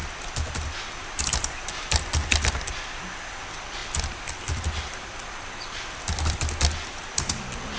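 Typing on a computer keyboard: keystrokes clicking in irregular clusters, with dull thuds beneath them.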